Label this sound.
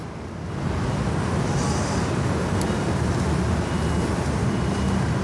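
background noise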